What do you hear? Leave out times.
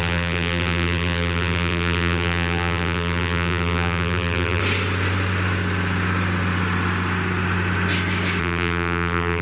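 A machine running with a steady low hum, holding the same pitch throughout.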